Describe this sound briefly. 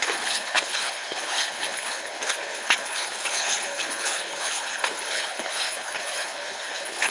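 Footsteps of a person walking on a paved path, with many irregular light clicks over a steady outdoor hiss.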